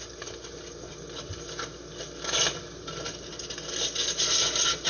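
Sliced sausages sizzling faintly in a frying pan, with louder rustling and scraping bursts about two and a half seconds in and again near the end.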